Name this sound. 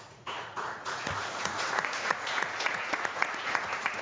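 applause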